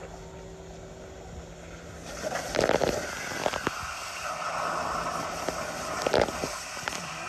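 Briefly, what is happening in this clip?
Water spraying and gushing under pressure from an open joint in a plastic water-supply pipe as it is worked on by hand. A few sharp knocks stand out.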